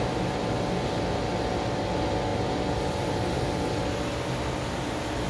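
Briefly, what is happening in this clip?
Steady mechanical drone in a powder-coating booth, with the airy hiss of a handheld powder-coating gun spraying.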